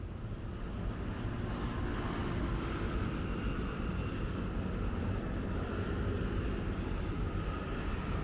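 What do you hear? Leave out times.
Road traffic at a city intersection.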